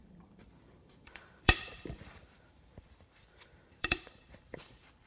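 Metal clanks from a socket and long breaker bar working the head bolts of a Jeep 4.0L inline-six's cast-iron cylinder head as they are cracked loose. Two sharp, briefly ringing clanks, the first just under two seconds in and the louder, a doubled one about four seconds in.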